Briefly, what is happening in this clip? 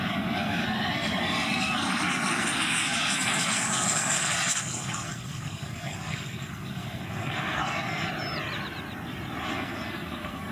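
Black Horse Viper RC jet's 100 mm WeMoTec Midi Evo electric ducted fan at high power in flight: a steady rushing jet-like sound.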